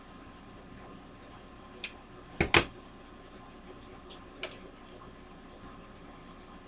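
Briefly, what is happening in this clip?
Craft materials handled on a table.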